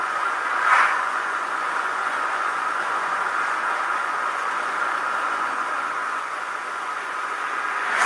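Steady road and tyre noise of a car at about 68 km/h, heard from inside the car, with two brief swells as oncoming cars pass, about half a second in and near the end.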